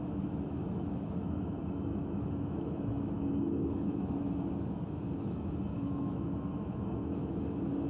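Distant vehicle noise: a steady low rumble with a constant hum, swelling slightly about three and a half seconds in.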